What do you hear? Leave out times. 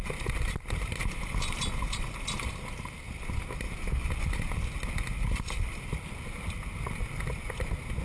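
Wind buffeting the microphone over the rumble of knobby mountain-bike tyres rolling fast on a gravel track, with the bike rattling and clicking over bumps now and then.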